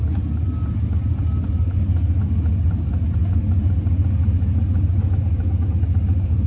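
A steady low hum, like an idling engine, with the electric recline actuator of a Quantum 614 power chair lowering the seat back; the actuator itself is very quiet, heard at most as faint light ticking.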